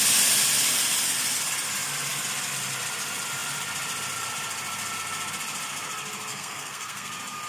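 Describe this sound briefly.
Electric food processor motor switching on suddenly and running, beating whole eggs into a froth. Its whine climbs at switch-on.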